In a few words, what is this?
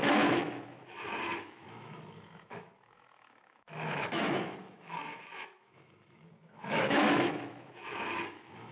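tiger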